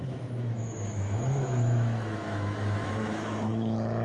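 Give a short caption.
Mini Cooper S rally car's turbocharged four-cylinder engine driven hard on a stage, its note rising and falling again and again as it accelerates, shifts and brakes for corners.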